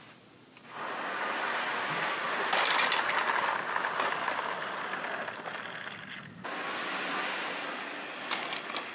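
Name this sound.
model train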